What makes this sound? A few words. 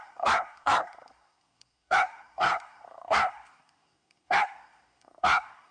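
dog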